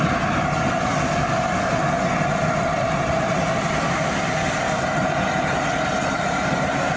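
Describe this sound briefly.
A standing locomotive running steadily: a continuous hiss and hum with a few steady tones, unchanging in level, with no chuffs or sudden sounds.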